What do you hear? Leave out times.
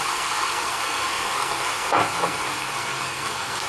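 Steady hiss of vegetables sizzling in a hand-hammered wok over a homemade high-output gas burner.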